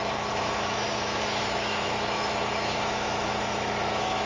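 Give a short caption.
Corded circular saw running and cutting through a long rough-sawn wooden board: a steady motor whine with cutting noise.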